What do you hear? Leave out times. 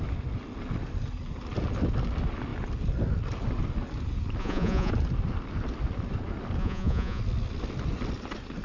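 Mountain bike riding fast down a dirt and gravel trail: wind buffeting the action camera's microphone over tyre rumble and knocks and rattles from the bike.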